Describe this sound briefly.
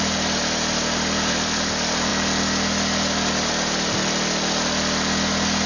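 Tecumseh engine of a Wolf Garten Cart Tec ride-on cart running steadily.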